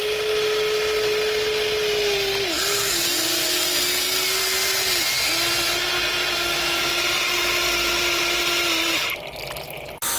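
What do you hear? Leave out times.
Remote-control toy excavator's small electric motors whining steadily as the arm and bucket move, the pitch dipping and shifting a few times as one movement gives way to another.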